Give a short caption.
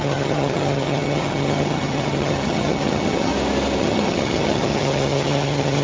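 Steady, loud drone of a C-130 Hercules turboprop transport heard from inside its cargo hold: a dense roar with a constant low hum running under it.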